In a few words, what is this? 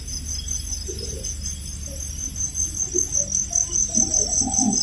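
insects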